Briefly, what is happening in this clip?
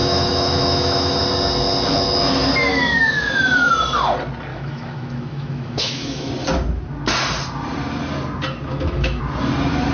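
Mini CNC vertical mill (Skyfire SVM-1) machining a set-screw hole in an aluminium part under coolant.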